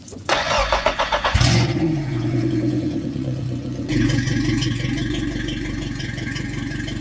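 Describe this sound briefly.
Scattered knocks and thumps as someone climbs aboard the boat.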